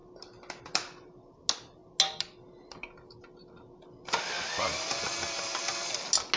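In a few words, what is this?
screwdriver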